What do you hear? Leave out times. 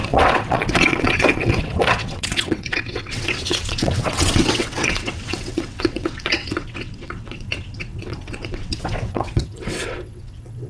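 Close-miked eating sounds of spicy stir-fried instant noodles: the sauce-coated noodles are slurped in and chewed, with wet smacking strokes.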